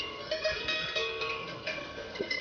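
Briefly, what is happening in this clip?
Bells worn by grazing cows clanking irregularly, several bells of different pitches ringing at once.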